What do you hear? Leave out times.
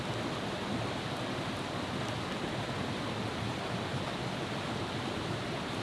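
Steady, even rush of running water from a forest stream, unchanging throughout.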